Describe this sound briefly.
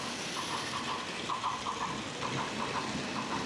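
A model train of blue sleeper coaches running on its track, a steady whirring, rolling hiss of the motor and wheels with a rapid, irregular clicking over it.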